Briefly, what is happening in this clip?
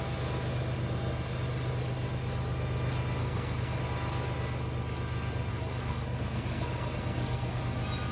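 A loaded coal train rolling past, with steady wheel and car noise.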